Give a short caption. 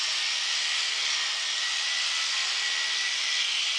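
Electric sheep shears running with a steady, even, high whine while shearing a ram's fleece.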